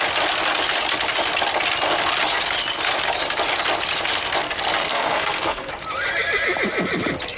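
Busy clattering and rattling, then a horse whinnying near the end.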